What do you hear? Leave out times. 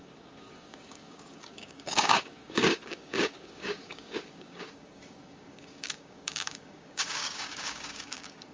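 Dry Fruit Loops cereal being handled.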